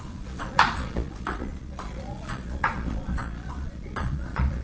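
A table tennis rally: a string of sharp clicks as the celluloid-type ball bounces on the table and is struck by the paddles, about two to three a second at uneven spacing, with the loudest hit about a second in.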